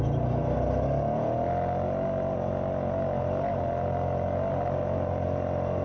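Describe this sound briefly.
Side-by-side UTV engine running under way, with a steady high whine over the engine note.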